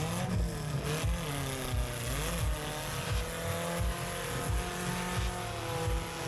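An off-road vehicle's engine revving, its pitch rising and falling several times before being held at a steady high note for a few seconds.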